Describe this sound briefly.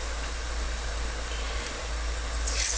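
A knife knocks a few times on a plastic chopping board as an onion is trimmed, under a steady faint sizzle of beef mince browning in a pot.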